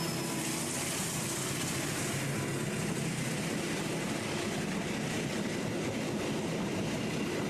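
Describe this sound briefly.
A diesel-electric locomotive passes close by hauling a rake of new stainless-steel passenger coaches.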